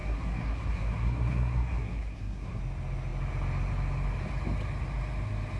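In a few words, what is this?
vehicle engine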